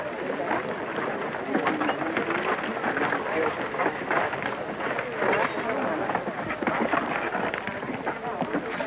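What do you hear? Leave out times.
A horse-drawn wagon train on the move: many horses' hooves and wooden wagons clattering over rough ground in a dense, unbroken rattle of knocks.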